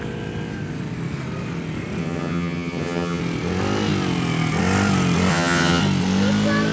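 Small engine of a youth ATV (kid's quad) running on a dirt track, its pitch rising and falling over and over as the throttle is worked. It grows louder as the quad comes closer, loudest a bit past halfway.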